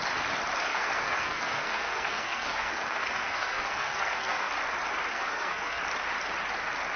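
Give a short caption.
Concert audience applauding: a few scattered claps.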